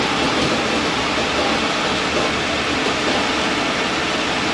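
Heavy truck's diesel engine running steadily, a low rumble under a steady hiss.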